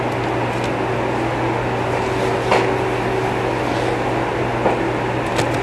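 A steady low mechanical hum and hiss of room noise, with a few faint clicks and smacks from chewing and handling food.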